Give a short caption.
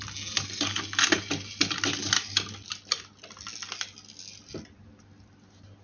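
Light plastic clicks and clatter of a toy truck full of marbles being rolled up onto a toy flatbed trailer, the marbles knocking in its bin.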